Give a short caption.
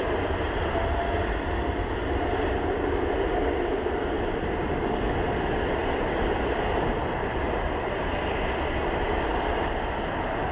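An Airbus A330-900neo's Rolls-Royce Trent 7000 turbofans at takeoff thrust during the takeoff roll: a loud, steady jet roar.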